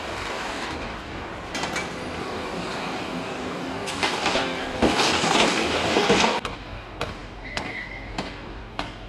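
Railway station sounds: rail vehicles running, with scattered clicks and a loud rushing stretch about halfway through that stops abruptly.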